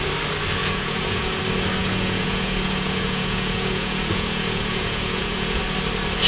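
A steady, motor-like hum, with one short sharp hissing noise near the end.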